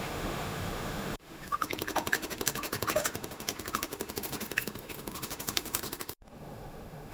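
Wire whisk beating raw eggs in a bowl: a fast run of light clicks as the wires strike the bowl, lasting about five seconds and stopping abruptly. A steady faint hiss comes before it.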